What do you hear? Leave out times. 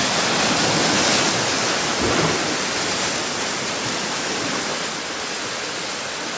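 Sea waves washing against a rocky shore, with wind buffeting the microphone in gusts.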